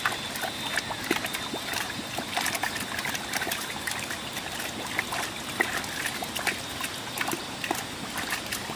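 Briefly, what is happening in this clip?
Water trickling and splashing steadily, with many small splashes and drips.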